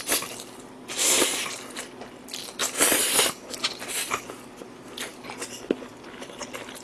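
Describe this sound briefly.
Close-miked eating of a mouthful of noodles and cabbage greens.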